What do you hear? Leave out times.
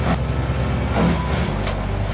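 Wood chipper's engine running under load, with repeated sharp cracks and snaps as a log is fed into the cutters.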